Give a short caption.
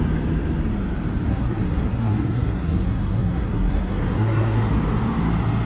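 Wind rushing over the microphone of a moving bicycle rider, mixed with car traffic on the road alongside.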